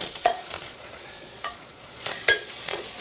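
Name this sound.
snake pole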